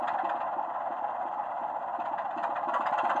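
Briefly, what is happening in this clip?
Diesel engine sound from a DCC sound decoder in a model Class 24 locomotive, running steadily as the loco pulls away with its train.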